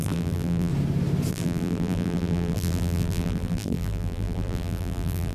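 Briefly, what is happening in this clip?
Steady low hum of a stationary Enviro400 MMC double-decker bus, heard on its upper deck.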